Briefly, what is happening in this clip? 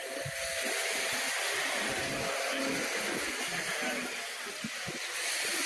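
Wind buffeting the microphone over a steady rushing hiss of surf.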